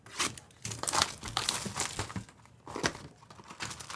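Packaging crinkling and rustling in irregular short bursts as a trading-card hobby box is opened and its foil packs handled.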